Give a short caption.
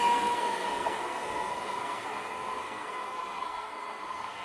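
EMU electric local train passing close by, its wheels running on the rails with steady high squealing tones over the rolling noise.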